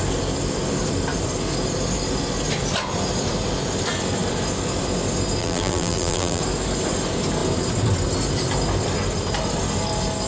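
Tower crane machinery running steadily, heard inside the operator's cab while the crane is worked from the joystick: a continuous rumble with faint steady high-pitched tones over it.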